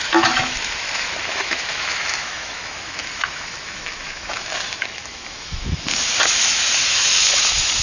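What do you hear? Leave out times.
Metal cookware being handled over a campfire.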